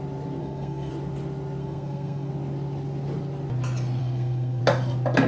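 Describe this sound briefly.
Clinks and knocks of ingredients and water going into the stainless steel bowl of a Yammi kitchen robot, over a steady low hum.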